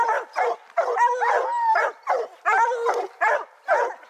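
Several dogs barking at a treed bear: a rapid, continuous chop of short barks, about three a second, the voices overlapping.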